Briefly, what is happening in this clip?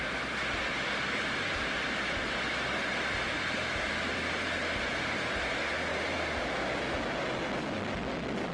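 HAL Tejas fighter's single GE F404 turbofan on a full-afterburner takeoff.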